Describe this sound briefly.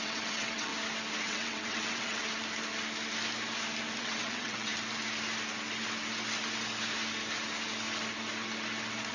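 Automatic horizontal waste paper baler running: a steady machine drone with a constant hiss and several humming tones.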